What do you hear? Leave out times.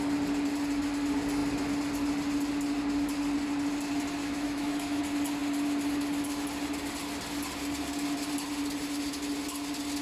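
Automatic chain link fence weaving machine running: a steady hum over a dense run of light ticks.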